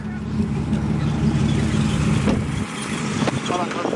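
A vehicle engine idling with a steady low hum that drops away about three seconds in.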